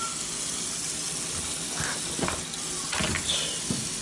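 Kitchen tap running into the sink in a steady hiss while a baby bottle is washed, with a few light knocks and clinks between about two and four seconds in.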